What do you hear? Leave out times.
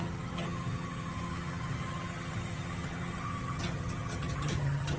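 Heavy diesel engine running under changing load, its pitch stepping up and down several times.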